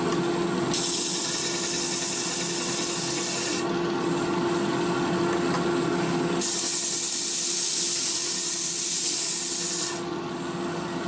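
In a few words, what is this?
disc sander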